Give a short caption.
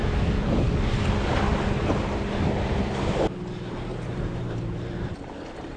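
Wind on the microphone mixed with the rolling and rattling of a fat bike on the move.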